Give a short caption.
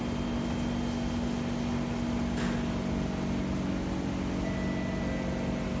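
Air conditioning of a C651 MRT train humming steadily while the train stands at a platform. The hum carries several steady tones.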